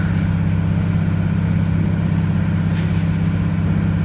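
Steady low hum made of a few even, unchanging tones, with no speech over it.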